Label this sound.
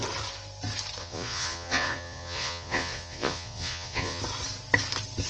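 frying spices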